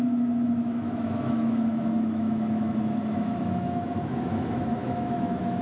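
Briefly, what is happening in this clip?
Interior running sound of a Hamburg S-Bahn class 474 electric multiple unit under way.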